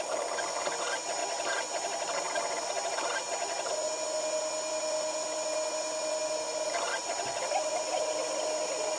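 Enclosed FDM 3D printer running, its stepper motors giving a steady whine that breaks into short chirps and ticks as the print head changes direction. The print is carrying on over a nut that has just been pressed into a blind hole in the part.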